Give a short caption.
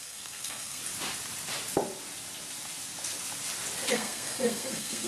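Courgette pieces sizzling steadily as they fry in a pan, with a utensil scraping and tapping against the pan as they are stirred.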